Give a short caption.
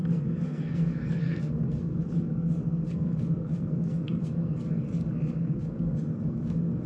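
Light scattered clicks and ticks of a small precision screwdriver working tiny screws on a small FPV drone's frame, over a steady low hum.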